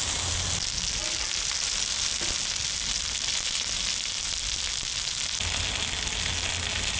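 Burgers sizzling on a cast iron griddle over a charcoal fire: a steady frying hiss with fine crackles.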